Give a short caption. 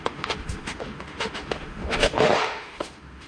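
Cardboard watch box being handled on a wooden table: a run of light taps, clicks and scrapes.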